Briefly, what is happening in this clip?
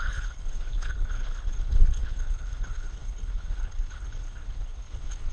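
Kayak paddle strokes in a shallow creek: soft splashes and drips from the blade over a steady low rumble.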